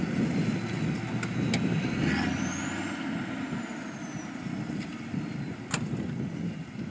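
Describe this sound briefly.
Off-road 4x4 engines revving, the engine note rising and falling again and again as they climb the quarry bank.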